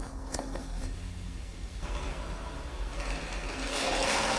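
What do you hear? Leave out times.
Hangprinter cable-driven robot's motors winding its cables to move the hanging effector.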